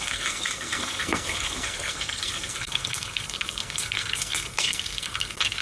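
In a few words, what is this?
frying fish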